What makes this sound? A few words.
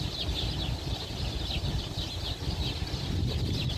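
wind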